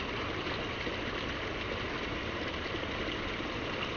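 Steady splashing and rushing of a jet of water pouring into a concrete trout pond.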